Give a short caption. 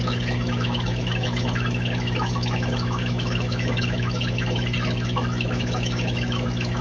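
Aquarium air bubbling and trickling at the water surface, a constant fizzy crackle with small drips, over a steady low hum.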